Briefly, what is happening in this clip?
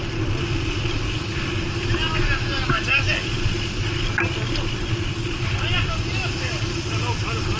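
Mountain bike riding along a dirt trail: steady rolling noise of tyres and bike.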